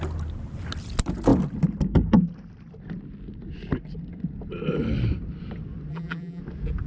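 Canal water splashing and slapping at the stone bank while the RC speedboat is handled at the water's edge. A cluster of sharp knocks and thumps comes about one to two seconds in. A short pitched sound follows a little past halfway.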